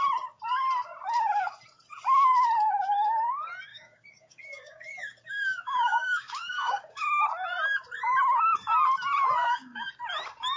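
Pinscher puppies whining and crying in high, wavering whimpers. About one and a half seconds in comes one long whine that dips and rises again in pitch, and after a brief lull a run of short, quick whines follows.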